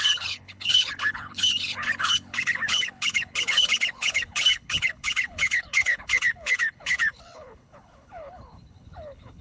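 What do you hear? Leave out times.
Grey francolin (teetar) fighting call.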